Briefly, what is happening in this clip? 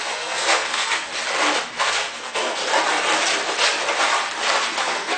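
A long white latex modelling balloon squeaking and rubbing under the hands as it is twisted into bubbles: a busy, unbroken run of rubbery squeaks and scrapes.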